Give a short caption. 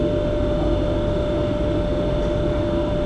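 Steady whirring of an electric fan motor running on, with a constant hum.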